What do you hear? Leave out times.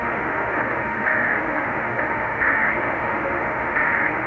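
Radio static hiss from a SPARC radio.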